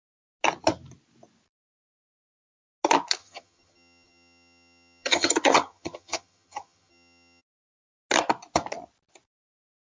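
Hard plastic building blocks and marble-run track pieces clicking and knocking as they are set and pressed onto a studded baseplate. The clicks come in four short bursts a couple of seconds apart, the third a quick run of several clicks.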